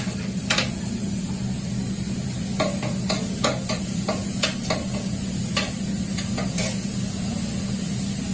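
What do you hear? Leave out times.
Oil and chopped meat sizzling on a wide tantuni pan.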